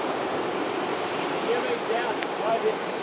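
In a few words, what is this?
surf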